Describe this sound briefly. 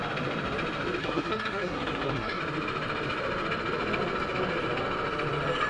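Model diesel locomotive running slowly on a layout, a steady mechanical running noise with a faint hum.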